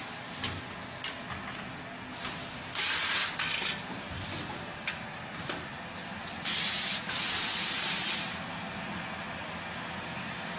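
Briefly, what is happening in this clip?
Tissue-paper converting machines running, with about five loud bursts of compressed-air hiss from the pneumatics.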